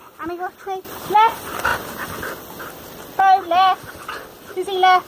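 A dog whining in short, high, rising and arching cries, four or five times. It is excited and begging while waiting for treats held above it.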